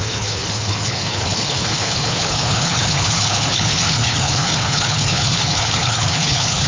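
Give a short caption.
Beef steak sizzling in hot oil in a nonstick frying pan, the sizzle growing steadily louder as it cooks.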